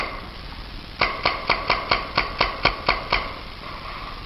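Paintball marker firing: two quick shots at the start, then a rapid string of about ten shots at roughly five a second, stopping about two-thirds of the way through.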